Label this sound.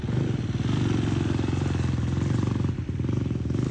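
dirt bike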